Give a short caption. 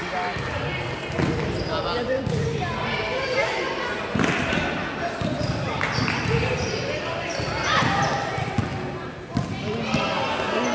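Basketball bouncing on a sports-hall floor during play, with indistinct voices of players and spectators, in a large hall.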